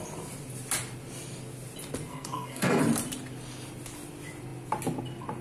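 Kitchen clatter: one loud knock about three seconds in, with a few lighter clicks before and after it, over a low steady hum.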